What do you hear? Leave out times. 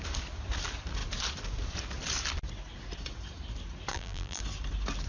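Dry straw stubble and soil being worked by hand and with a stick: faint rustling and crackling.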